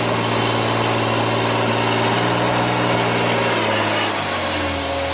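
Rock crawler buggy's engine running steadily while climbing a steep rock ledge, its revs dropping about four seconds in.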